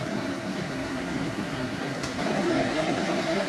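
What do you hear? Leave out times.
Be Quiet! Silent Wings 4 Pro 120 mm PC fans running in a small case and stepped up through rising speeds from about 1220 RPM. A steady rush of air grows louder in steps.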